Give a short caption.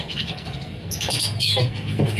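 Whistling ducks and their ducklings calling: rapid clusters of high-pitched peeps and whistles, coming again and again with short pauses between them.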